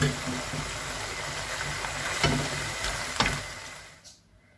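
Instant noodles with egg and vegetables sizzling in a wok on a gas hob, with a few short knocks of a wooden spatula against the pan. The sizzle drops away about four seconds in.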